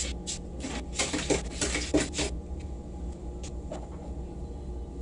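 Rustling and scraping from things being handled at a kitchen counter, mostly in the first half, then a few faint clicks and one sharp click at the end, over a low steady hum.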